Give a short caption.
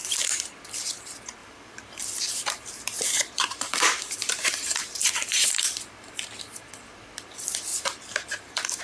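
Trading cards handled and slid into clear rigid plastic card holders: an irregular run of light clicks, taps and scraping rustles of card and plastic.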